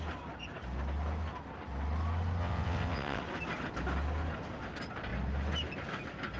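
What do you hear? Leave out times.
Heavy diesel machinery running.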